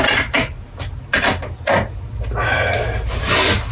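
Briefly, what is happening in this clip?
Hand tools and metal parts clinking and knocking as they are picked up and set down, in a handful of sharp clicks.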